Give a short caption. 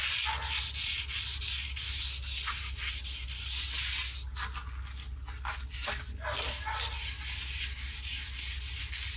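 Wet/dry sandpaper on a sponge rubbing back and forth by hand over a bass boat's oxidised metal-flake finish, wet-sanding it down smooth. The strokes rasp steadily.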